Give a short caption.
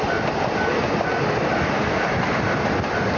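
Freight train wagons rolling past over station pointwork, a steady rumble and rattle of wheels on rails.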